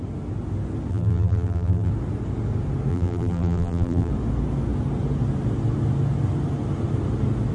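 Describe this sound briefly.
Dodge Challenger R/T's 5.7 L HEMI V8 running at low speed as the car rolls slowly forward, a steady low rumble echoing off the concrete of a parking garage.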